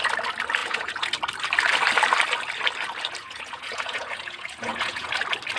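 Water sloshing and splashing in a plastic tub as a hand scrubs a plastic toy under the water with a sponge: a busy run of small splashes, loudest about halfway through, then easing.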